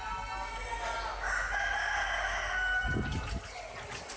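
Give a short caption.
Chickens calling in a series of long, drawn-out calls, with a few dull thumps in between.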